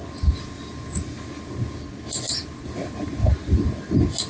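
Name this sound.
computer mouse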